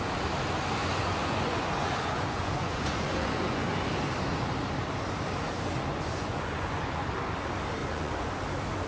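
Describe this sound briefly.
City street traffic: a steady rumble of passing vehicles.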